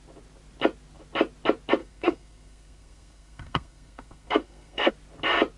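Short bursts of noise from a Falcon FCB1281 CB radio cutting in and out as the factory microphone's switch is worked: four quick bursts, a pause, then four more, one of them longer. Receive through the mic switch is intermittent, and cleaning it has not cured it.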